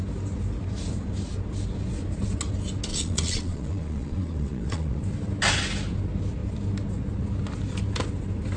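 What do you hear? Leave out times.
Food-prep handling sounds over a steady low hum of kitchen machinery: scattered soft rustles, scrapes and light clatter from work at a plastic cutting board with a knife and a cardboard takeout box.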